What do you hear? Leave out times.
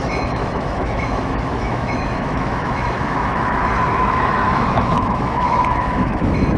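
Amtrak GE Genesis diesel locomotive running as it pulls away along the yard tracks, its engine and the rail noise steady.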